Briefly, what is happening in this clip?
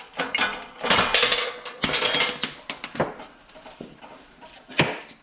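Hand-pumped bottle jack on a shop press, with rapid metallic clicking and clinking as it presses a front wheel bearing out of its steering knuckle.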